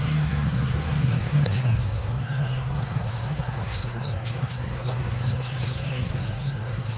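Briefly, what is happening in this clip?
Insects trilling steadily in a high, thin pitch.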